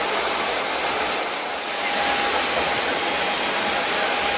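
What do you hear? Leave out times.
Steady, loud jet-like rushing hiss with a faint high whine from a parked airliner's running machinery.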